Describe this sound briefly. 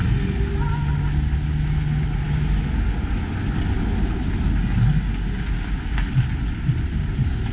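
City street traffic.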